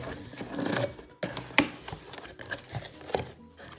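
A cardboard box being opened: a knife cutting through the packing tape, the cardboard flaps scraping open, and plastic cosmetic sachets crinkling as a hand sorts through them. There are sharp snaps near the start, at about one second and just before two seconds.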